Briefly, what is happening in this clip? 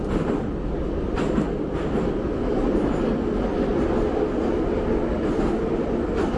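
Metro train running at speed, heard from aboard the carriage.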